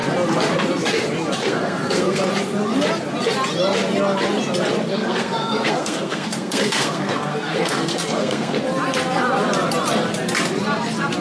Children on Plaza Nafarroa, Deba, Espana, iPhone 5S